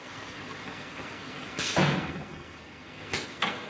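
Pneumatic press head of a high-frequency PVC fabric welding machine cycling: one loud burst of air with a thud about two seconds in, then two short bursts near the end, over a steady machine noise.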